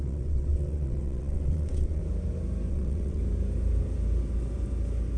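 Car driving along a road, heard from inside its cabin: steady low rumble of engine and road noise with a faint engine hum.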